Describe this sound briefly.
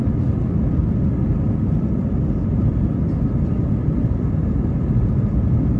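Steady cabin rumble of an Airbus A321-231, with its IAE V2500 jet engines running and the aircraft rolling along the runway, heard from a window seat over the wing.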